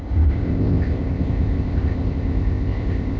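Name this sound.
car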